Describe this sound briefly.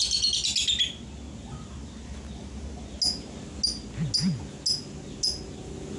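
A small yellow cage bird singing.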